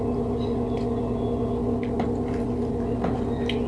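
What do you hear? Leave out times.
Close-up eating sounds: chewing with scattered small wet clicks and smacks from mouth and fingers.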